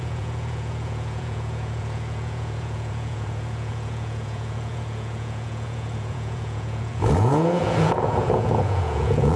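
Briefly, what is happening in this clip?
Toyota GR Supra (A90) engine through an Artisan Spirits full titanium exhaust with variable valves. The engine starts with a short, loud flare of revs and settles to a steady idle.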